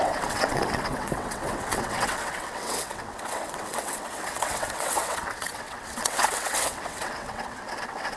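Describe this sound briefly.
Bicycle rolling over a rough dirt track.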